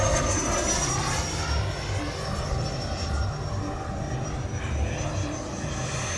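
FMS Super Scorpion 90mm electric ducted-fan jet in flight: a steady high-pitched fan whine that eases down slightly in pitch after the first second and climbs again near the end, over a low, uneven rumble.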